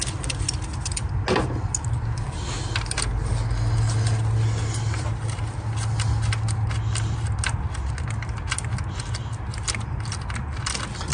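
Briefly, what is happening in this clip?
Metal hand tools clinking and rattling in short irregular bursts, with scattered sharp clicks, over a low steady hum.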